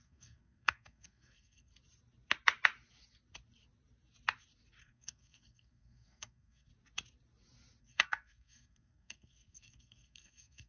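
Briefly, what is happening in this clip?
Handmade leather fidget slider being slid and clicked in the hand.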